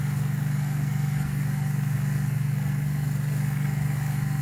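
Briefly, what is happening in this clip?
Freshly rebuilt Ford 428 Cobra Jet big-block V8 running steadily on an engine run stand during its running-in, exhausting through headers and a pair of mufflers. The engine speed holds constant, with no revving.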